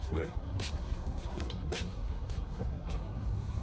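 Steady low rumble with a few light knocks and taps, from a rear spoiler being carried and handled.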